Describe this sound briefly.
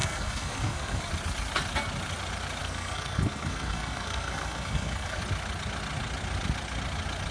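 Backhoe loader's diesel engine running steadily under varying load while it works a hydraulic bale clamp, with scattered sharp knocks and clunks from the clamp and loader arms handling a wrapped silage bale.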